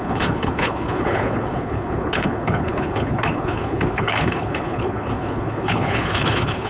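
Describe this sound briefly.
Solatube daylighting tube being set down and pressed into its roof flashing: scattered light knocks, clicks and short scrapes.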